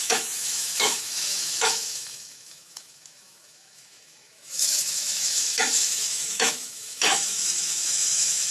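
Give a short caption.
An aloo paratha frying on a dosa tawa, sizzling in hot fat in several spells while a steel spoon spreads the fat, clicking and scraping against the pan.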